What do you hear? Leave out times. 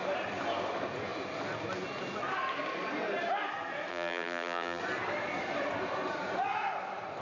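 Many overlapping voices and shouts from athletes, referees and onlookers at an arm-wrestling table, running on without a pause.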